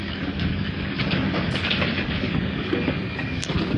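A diesel engine running steadily, with a low, even hum, and wind rumbling on the microphone.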